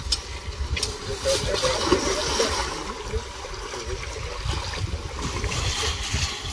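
Water sloshing and swirling in a freshly cut hole in lake ice as blocks of ice are pushed down into it, with a few short knocks early on.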